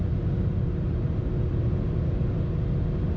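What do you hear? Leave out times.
Kia cee'd's 1.4-litre four-cylinder petrol engine running at high, steady revs in top gear near top speed, heard from inside the cabin over a dense low road rumble.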